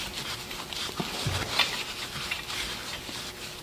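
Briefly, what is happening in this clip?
Gloved hands unscrewing a threaded air fitting from an air compressor's outlet manifold: gloves rubbing and light metal clicks of the fitting as it turns.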